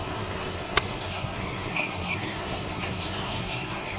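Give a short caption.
Outdoor ambience of many small birds chirping and singing over a steady low hum.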